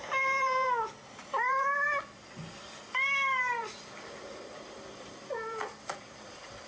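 Domestic cat meowing: three drawn-out meows about a second apart, then a shorter one, followed by two sharp clicks near the end.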